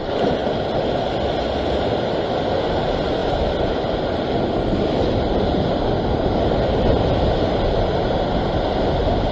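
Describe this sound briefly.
Ocean surf washing and surging over a rock ledge, a steady rushing that swells and eases, with wind buffeting the microphone.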